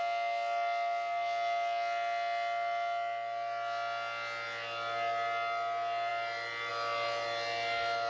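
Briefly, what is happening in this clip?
ACA Allertor 125 outdoor warning siren sounding a steady alert: a loud, held two-pitch chord from its 10- and 12-port rotor. It swells and fades slowly as the rotating horn sweeps toward and away.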